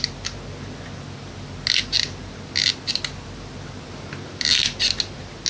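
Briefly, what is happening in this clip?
Handling noise: about a dozen short, scratchy rustles, mostly in quick pairs, as a small black box is gripped and moved about in the hand.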